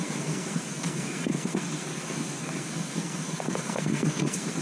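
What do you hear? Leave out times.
Close rustling and handling noise from an angler working a spinning rod and reel, with scattered irregular clicks and knocks and a faint steady high tone running underneath.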